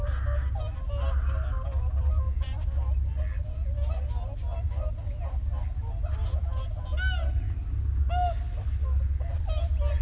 Dumfries, UK - whooper swan and jackdaw soundscape ...
whooper swan and jackdaw soundscape ... dummy head with binaural in ear luhd mics to olympus ls 14 ... bird calls from ... shoveler ... wigeon .. snipe ... lapwing ... canada teal ... blackbird ... crow ... rook ... wren ... blue tit ... great tit ... huge jackdaw flock circling from 39 mins on ... time edited unattended extended recording ...